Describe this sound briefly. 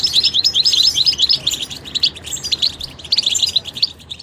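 European goldfinch singing.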